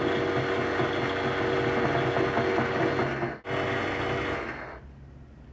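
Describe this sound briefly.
Just Like Home talking toy microwave oven running its cooking cycle after start is pressed.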